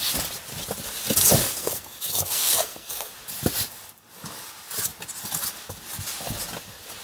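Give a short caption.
Camping gear being handled in a small room: a folding camp chair knocks and clacks as it is folded and hung up.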